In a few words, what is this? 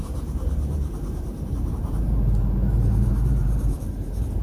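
pencil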